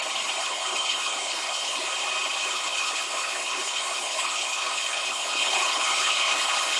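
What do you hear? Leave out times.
Hi-Power metal lathe running while the tool takes a full-diameter turning cut on a large welded disc.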